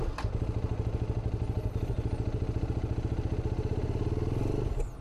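KTM motorcycle's electric starter cranking the engine on a third attempt, a fast even chugging that stops abruptly after about five seconds without the engine catching. The riders wonder whether the bike getting wet is behind the hard starting.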